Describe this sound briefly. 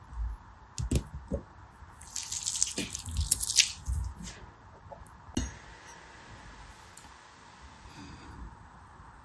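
Wet gel water beads stirred and scooped by hand in a plastic tub: three bursts of wet clicking and clattering as the beads knock together, with soft knocks in between.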